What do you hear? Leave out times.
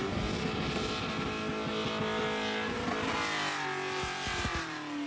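LS V8 in a Ford Fairlane, running a carburettor on E85, revving hard through a burnout.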